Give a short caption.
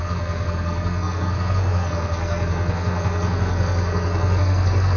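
Ford F-250 pickup truck's engine running at low speed as it backs up to and tows a travel trailer, a steady low drone.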